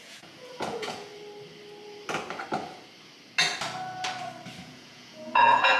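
Kitchen clatter: dishes and utensils knock and clink as a microwave is opened and loaded. There is a series of sharp knocks, several followed by a brief ring, and the loudest burst of clinks comes near the end.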